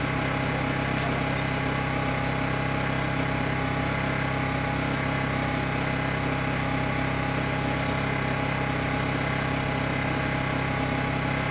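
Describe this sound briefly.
An engine running steadily at an even speed, a constant drone that does not change.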